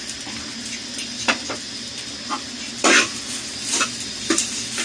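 Scattered small clicks and knocks of household handling in a small room, with one louder sharp sound about three seconds in.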